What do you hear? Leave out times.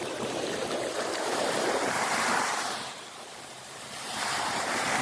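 Small surf waves breaking and washing up a sandy beach.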